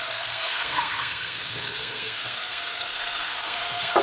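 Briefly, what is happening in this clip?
Kitchen tap running in a steady rush, with dishes and utensils clinking under the water.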